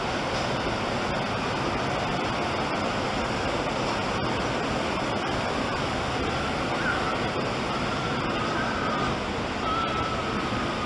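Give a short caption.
A log flume boat riding up the conveyor-belt lift hill, with a steady rushing noise of running water and the lift.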